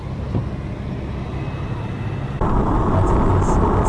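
Road and engine noise of a moving car heard inside the cabin, a steady low rumble. About two and a half seconds in it cuts suddenly to a louder, hissier drive noise of a car at speed.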